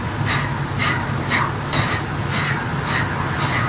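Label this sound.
dog brush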